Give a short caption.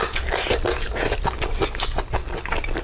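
Close-miked eating sounds: a person biting and chewing braised pig tail, a dense run of crunchy clicks from the mouth throughout.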